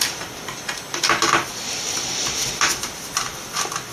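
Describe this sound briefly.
Scattered small metallic clicks and taps of a screwdriver working the screws that hold down the fan and heatsink of an all-in-one PC.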